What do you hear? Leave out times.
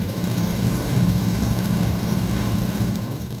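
Sewing machine running as it stitches a seam along lace trim on satin fabric.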